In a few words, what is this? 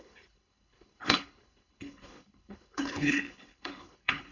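cutlery on pan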